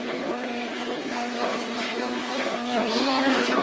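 Indistinct murmur of several men's voices in a small hall, with a steady low hum underneath; the voices grow clearer near the end.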